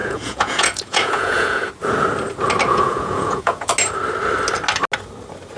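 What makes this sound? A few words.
ratchet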